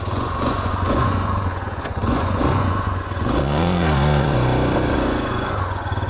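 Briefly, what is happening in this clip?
Yamaha XT250's single-cylinder engine idling.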